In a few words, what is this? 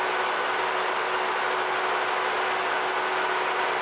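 hiss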